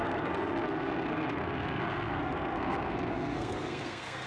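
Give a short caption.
Lockheed Martin F-35 Lightning II's single Pratt & Whitney F135 jet engine running in afterburner, a loud steady roar.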